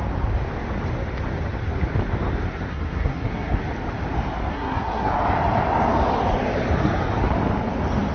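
Outdoor traffic ambience with a steady low rumble of wind on the microphone. A vehicle swells up and fades away as it passes, about four and a half to six and a half seconds in.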